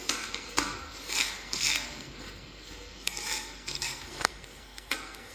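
Flat wooden stick stirring and scraping thick tile-grout paste in a small clay pot, in a run of irregular short scrapes.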